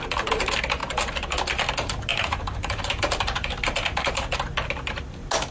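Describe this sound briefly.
Rapid typing on a computer keyboard.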